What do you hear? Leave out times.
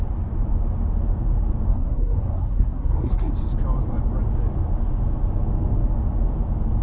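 Interior noise of a BMW 730d cruising at motorway speed: a steady rumble of tyres on the road mixed with the drone of its 3.0-litre straight-six diesel, heard from inside the cabin.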